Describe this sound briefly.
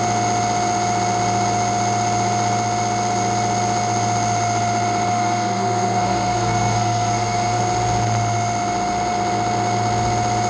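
Quadcopter drone's electric motors and propellers running with a steady whine, heard from the camera carried on the drone, the pitch wobbling slightly late on.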